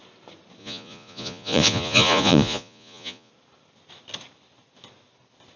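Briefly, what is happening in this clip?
Wooden knocks and scraping as logs in a dugout's log wall are handled.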